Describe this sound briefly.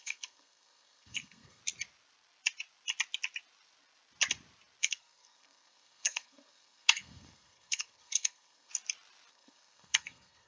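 Typing on a computer keyboard: faint, irregular keystrokes in short runs with pauses between them.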